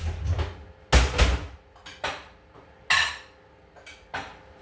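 Dishes and kitchen utensils clattering: five separate knocks and scrapes, the loudest about a second in.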